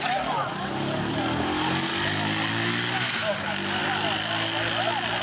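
A motorcycle engine running past, its note climbing for a couple of seconds, then dropping and running on lower, under the chatter of a crowd of voices.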